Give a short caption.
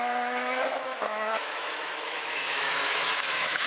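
Rally car engines at full throttle on a tarmac stage, revving hard and climbing in pitch gear after gear, each rise broken off by a quick shift, as cars pass by and pull away.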